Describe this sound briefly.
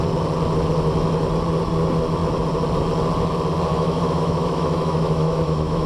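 Blade 350 QX quadcopter's electric motors and propellers droning steadily, heard through its onboard camera.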